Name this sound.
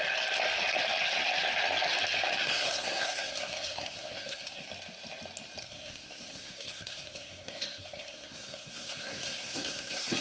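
frying oil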